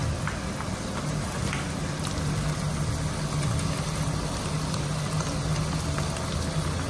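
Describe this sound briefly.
Mixed vegetables, mince and egg cooking in oil in a pot on the stove: a steady, even sizzle with a low hum beneath it and a few faint ticks.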